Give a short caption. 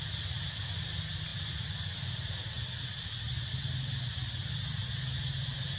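Steady high-pitched hissing drone with a low hum underneath, unchanging throughout.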